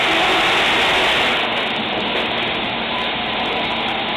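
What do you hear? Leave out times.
TOWA automatic production machine running.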